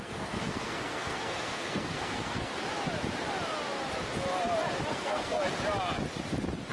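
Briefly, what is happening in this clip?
Wind buffeting the microphone over the steady wash of surf on an open sea beach, swelling and dropping irregularly.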